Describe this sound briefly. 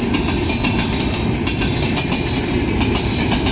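Indian Railways passenger coaches running past at speed, a continuous rumble with wheels clattering over the rail joints.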